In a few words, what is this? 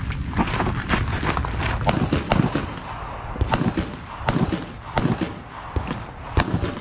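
pistol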